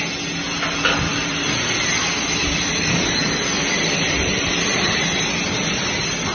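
Arc welding in a fabrication shop: a steady hiss and crackle with a faint hum underneath, and a single knock about a second in.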